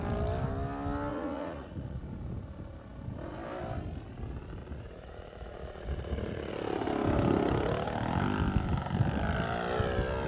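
Radio-controlled aerobatic plane's motor and propeller running in flight, the pitch rising and falling with throttle changes and as the plane passes, over a steady low rumble.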